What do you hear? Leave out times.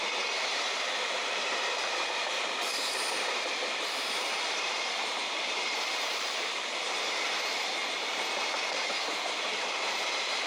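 A container freight train hauled by an EF210 electric locomotive passing close by.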